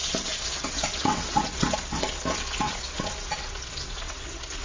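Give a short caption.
Chopped onions dropped into hot mustard oil with cumin seeds in a kadhai: a loud frying sizzle that starts suddenly and holds steady.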